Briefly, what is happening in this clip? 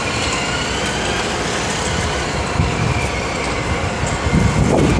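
Toy RC Raptor pickup truck's electric motor whining steadily, its pitch slowly rising and falling as the truck speeds up and slows.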